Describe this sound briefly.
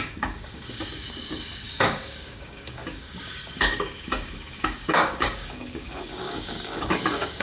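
Exhaust VVT unit on a Volvo B5254T five-cylinder clicking as the engine is turned over slowly by hand with a wrench on the crank.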